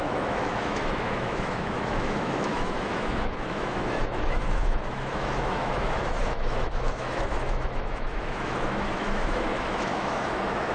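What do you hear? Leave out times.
Twin-engine jet airliner's engines heard across the airfield as it rolls along the runway, under a low rumble that keeps rising and falling.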